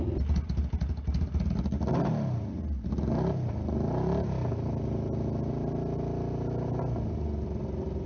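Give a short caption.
Suzuki GS550 air-cooled inline-four engine running.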